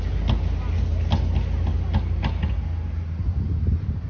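Outdoor street ambience: a steady low rumble with a few short sharp clicks in the first two and a half seconds.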